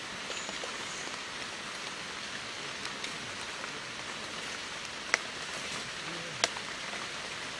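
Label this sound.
background hiss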